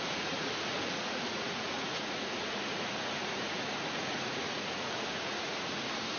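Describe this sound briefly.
Waterfall in a rock gorge on Enfield Creek: a loud, steady rush of falling water with no distinct tones.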